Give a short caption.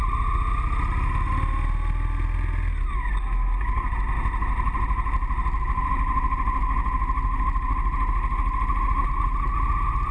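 Motorcycle engine running as the bike pulls away and rides along a street, picked up close by a handlebar-mounted camera.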